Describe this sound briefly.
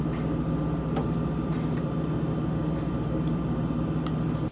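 Metal spoon stirring and mashing cooked sushi rice in a glass bowl: soft squishing with a few light clinks against the glass, over a steady hum.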